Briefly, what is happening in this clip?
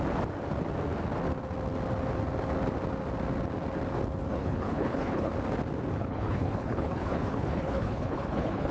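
Triumph Street Triple's three-cylinder engine under way. It rises in pitch through the gears.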